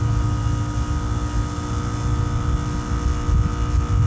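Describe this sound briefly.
2006 Heil 3-ton heat pump outdoor unit running during a defrost cycle: a steady compressor hum with a low rumble underneath.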